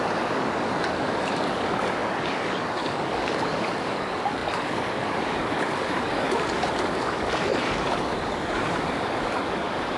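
Small waves lapping and washing in shallow sea water, a steady soft wash with a few faint ticks.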